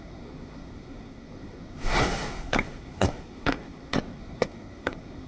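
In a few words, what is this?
footsteps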